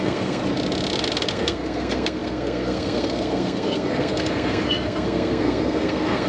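Sailboat's engine running steadily under way, mixed with the rush of wind and water past the hull, with a few sharp clicks.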